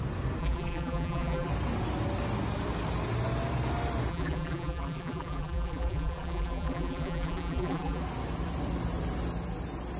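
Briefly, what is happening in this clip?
Steady city street traffic: cars driving past and engines running.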